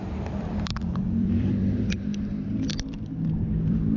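Car engine running close by in street traffic, a steady low hum, with a few sharp clicks about one, two and three seconds in.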